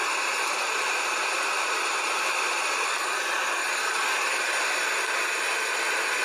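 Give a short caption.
Homemade propane forge burner running with a steady hiss while a railroad spike heats inside.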